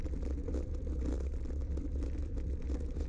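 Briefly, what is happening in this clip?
Wind buffeting the action camera's microphone while an electric mountain bike rolls along, a loud steady low rumble.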